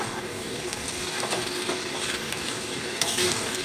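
Chowmein noodles sizzling in hot oil in a kadai, stirred with a metal spatula that clicks and scrapes against the pan a few times, most sharply a little after three seconds in.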